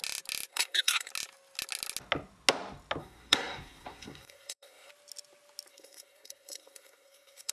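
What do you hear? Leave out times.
Rapid small clicks and knocks of metal hardware being handled and fitted into a maple guitar headstock: tuner bushings and tuning machines.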